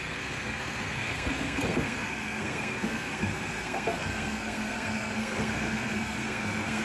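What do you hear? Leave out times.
Wood-cutting machine's motor running steadily.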